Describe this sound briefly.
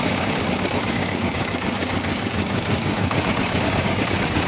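Small engine running steadily with a fast, even pulse, driving a belt-driven sugarcane juice press whose steel rollers are crushing cane.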